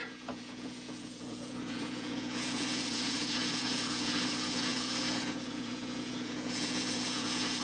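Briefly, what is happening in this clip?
Soldering work on a micro USB charging port's joints.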